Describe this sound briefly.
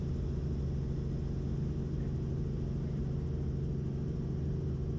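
Helicopter in steady flight heard from inside the cabin: a loud, constant engine and rotor drone with a deep, unchanging hum.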